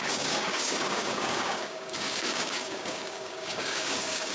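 Plastic bubble-wrap packing rustling and crinkling as it is handled, busiest in the first two seconds and then dying down to light rustles.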